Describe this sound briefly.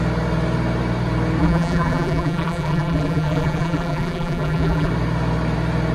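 A microwave oven running.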